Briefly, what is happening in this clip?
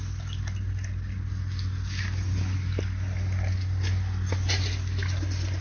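Steady low rumble with scattered light clicks and clinks of glass tea cups and a metal kettle being handled on a tray.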